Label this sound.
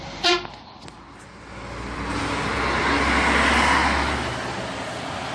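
bus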